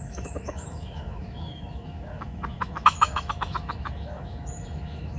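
Jungle fowl clucking: a few soft clucks early on, then a quick run of about ten louder clucks a little past halfway. Small birds chirp with short high calls throughout.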